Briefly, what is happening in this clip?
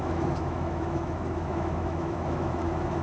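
Boeing 737-800's CFM56-7B turbofan engines and rushing air heard from inside the cabin in flight: a steady drone with a deep hum and a constant mid-pitched tone above it.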